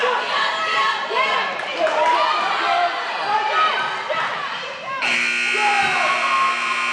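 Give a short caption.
A basketball dribbled and bouncing on a hardwood gym floor, with players and spectators shouting in the echoing gym.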